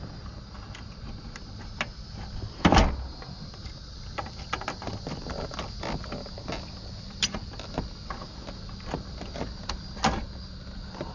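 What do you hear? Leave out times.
Scattered clicks and knocks of hands handling wiring and tools inside an air conditioner unit.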